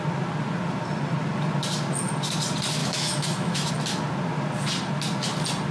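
Dog and cat claws scrabbling and clicking on a hardwood floor as a Boston Terrier and a Ragdoll cat play-wrestle. A quick run of scratchy clicks starts about one and a half seconds in and dies away near the end, over a steady low hum.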